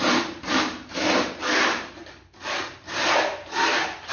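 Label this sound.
mortar scraping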